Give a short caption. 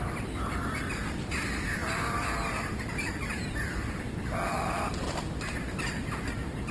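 Many harsh bird calls, short croaks and caws scattered throughout, over a steady low background rumble.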